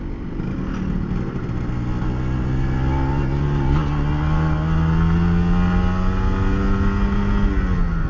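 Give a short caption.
Kawasaki Ninja RR 150 two-stroke single-cylinder engine running loud through an aftermarket racing exhaust.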